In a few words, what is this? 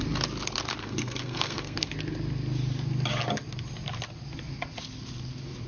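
plastic packet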